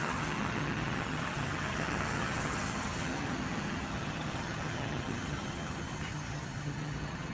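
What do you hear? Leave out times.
Road traffic noise on a town street.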